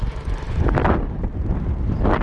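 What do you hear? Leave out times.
Wind buffeting the microphone of a camera on a mountain bike moving along a concrete road: a loud, steady low rumble, with three short rushing bursts over it.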